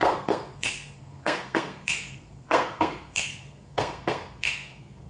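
Body percussion in a ti-ti-ta rhythm (eighth, eighth, quarter): two quick pats on the lap followed by a sharper finger snap. The pattern repeats four times at an even pace.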